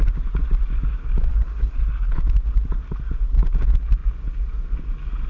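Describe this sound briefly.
Mountain bike rolling downhill on a dirt and gravel fire road, heard from a handlebar-mounted camera: a steady low rumble of wind and vibration, with many small clicks and rattles from the bike over the rough ground.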